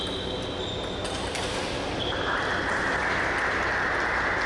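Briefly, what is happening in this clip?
Table tennis balls clicking off bats and tables during play in a hall, over a loud steady din.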